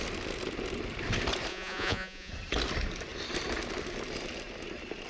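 Mountain bike rolling fast down a loose dirt and rock trail, heard from a helmet camera: steady tyre and rolling noise, with several sharp knocks and rattles of the bike over bumps.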